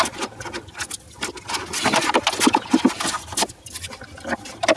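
Irregular clicks and knocks of a plastic welding helmet being handled, hard plastic tapping and rattling in the hands.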